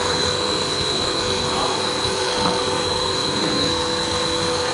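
PVC blown-film machine running: steady mechanical noise with a constant high whine and a lower hum.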